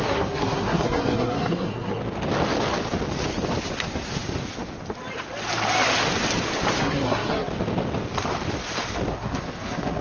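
Wind buffeting the microphone over sea water rushing and washing along the side of a boat, steady throughout.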